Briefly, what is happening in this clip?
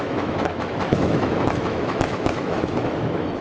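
Consumer fireworks and firecrackers going off across a city at once: a dense, unbroken din of rocket bursts and bangers, thick with sharp cracks.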